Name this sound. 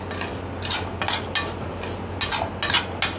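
spoon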